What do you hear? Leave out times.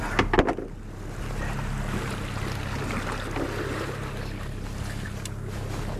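Boat's outboard motor running steadily, an even low hum that does not change, with a few sharp knocks on the boat scattered through.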